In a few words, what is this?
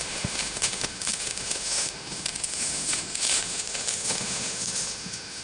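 campfire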